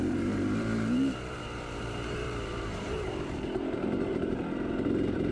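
Yamaha YZ two-stroke dirt bike engine heard on board while riding a trail. The revs climb and then drop sharply a little over a second in, run lower, then build again from about three seconds.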